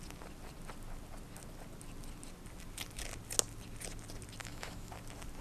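A rabbit biting into and chewing a fresh strawberry close to the microphone: a quick, irregular run of small crunching clicks.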